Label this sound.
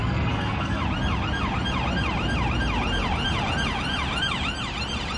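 siren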